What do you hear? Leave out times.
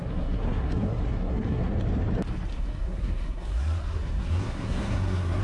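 A 1959 GMC pickup truck's engine revving hard as the truck is driven on dirt and spun in donuts. Its pitch rises and falls over and over.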